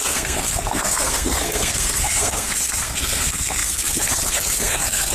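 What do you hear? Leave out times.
Shallow river water running and rippling, over a steady low rumble of wind on the microphone, with scattered faint ticks.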